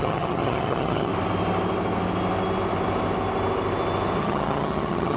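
Electrolux front-loading washing machine on its spin cycle: a steady drum-and-motor drone with a high whine that rises slowly in pitch as the drum speeds up.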